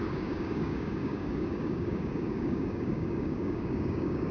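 Steady rumble of wind and surf on an ocean beach, a low, even roar with no breaks.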